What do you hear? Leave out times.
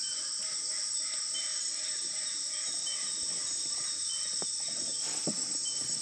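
Steady high-pitched chorus of insects in flooded rainforest, with short chirps repeating at an even pace just below it.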